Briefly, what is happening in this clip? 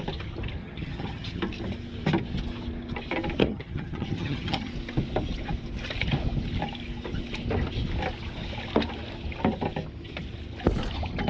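Small boat afloat.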